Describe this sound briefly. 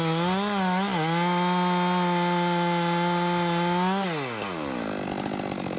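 Two-stroke chainsaw making a felling cut at the base of a large standing tree. It runs at full throttle in the wood, with the pitch sagging briefly several times under load.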